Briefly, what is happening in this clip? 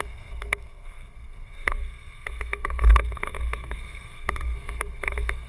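A downhill mountain bike rolling over a gravel and dirt road, its tyres crunching and the bike rattling and ticking, under a heavy rumble of wind buffeting the helmet camera.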